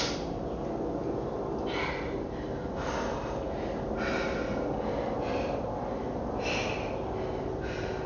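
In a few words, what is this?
breathing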